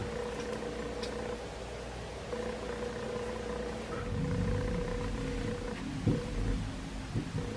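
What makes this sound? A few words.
hum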